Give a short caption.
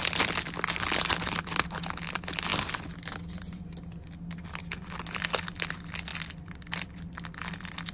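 Clear plastic bead bag crinkling as it is handled and pulled open. Small plastic star beads rattle and clink inside it.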